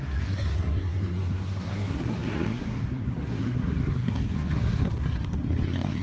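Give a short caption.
A procession of motorcycles, cruisers among them, riding past one after another at low speed, their engines rumbling steadily and rising and falling as each bike passes.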